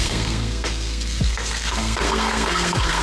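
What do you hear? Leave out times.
Diced Chinese barbecue pork sizzling with onion in garlic oil in a wok, stirred with a wooden spoon, with scattered knocks and scrapes of the spoon against the wok.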